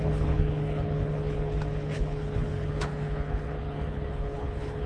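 A motor on the boat humming steadily at a fixed pitch, over a low uneven rumble, with a few faint clicks.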